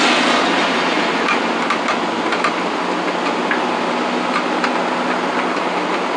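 Screwdriver tightening the clamp screws of a Romex cable connector on a plastic weatherproof switch box: light clicks at an irregular pace, about eight spread over several seconds.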